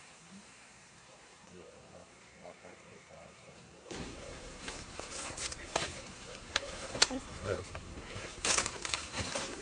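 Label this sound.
firefighters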